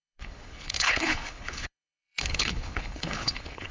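Crackling, scraping handling noise with many sharp clicks, close to the nest camera's microphone, as the pole works against the camera and the nest twigs. It is loudest about a second in, and the sound cuts out to dead silence twice.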